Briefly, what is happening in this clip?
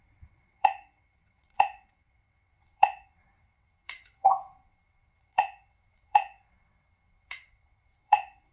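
A 7-inch GPS navigator's touch-screen key clicks sound as a finger taps through its menus.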